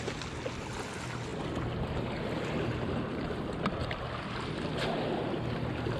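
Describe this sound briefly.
Choppy tailwater below the dam washing and lapping against the rocky bank: a steady rush of water with a low steady hum underneath.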